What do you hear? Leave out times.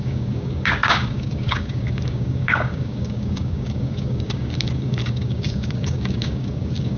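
Clear pink sequin slime being squeezed and kneaded by hand.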